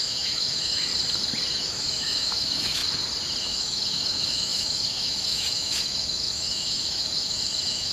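Steady chorus of insects: a continuous high trill with a lower chirp pulsing in an even rhythm, a little under twice a second.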